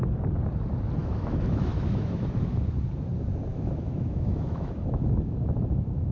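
Steady wind buffeting the microphone, with small waves washing over the shallows underneath.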